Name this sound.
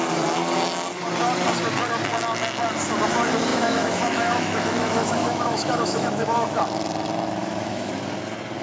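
race car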